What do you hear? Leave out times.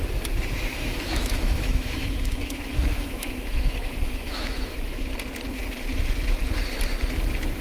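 Mountain bike rolling along a dirt trail, tyres and frame rattling over the ground, with heavy wind buffeting the camera microphone.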